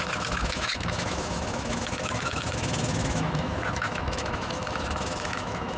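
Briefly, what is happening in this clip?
A small pointed tool scraping at the plastic tube of an old stove lighter: faint scratching in short bursts of rapid strokes, over a steady low hiss.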